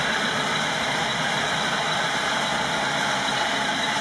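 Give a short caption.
Model freight train rolling past on the layout.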